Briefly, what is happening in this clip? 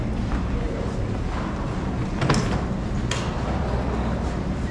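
Steady low rumble of airport terminal background noise.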